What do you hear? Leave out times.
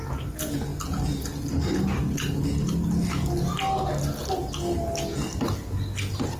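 Close-up chewing of soft noodles and rice, with many small wet mouth clicks and smacks.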